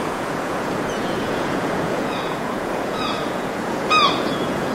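A steady rushing ambient noise with a few short, high, arching animal cries over it. The cries begin about halfway through and the loudest comes about four seconds in.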